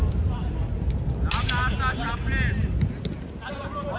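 Football players' short high-pitched shouts on the pitch, with sharp knocks of a ball being kicked, the loudest about one and a half seconds in and another about three seconds in, over a steady low rumble.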